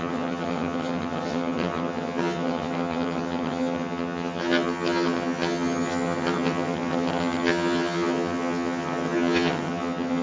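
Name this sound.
garbage truck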